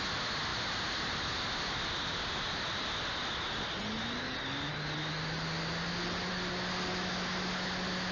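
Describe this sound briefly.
Electric brushless motor and propeller of an RC P-51D Mustang model whining steadily.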